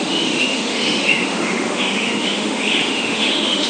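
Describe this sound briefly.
Birds singing in short chirping phrases over a steady background noise, in two spells with a brief lull in between.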